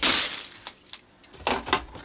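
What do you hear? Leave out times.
Things being handled: stretches of rustling mixed with sharp knocks and clinks.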